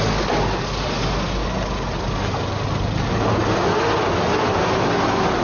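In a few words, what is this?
vehicle engine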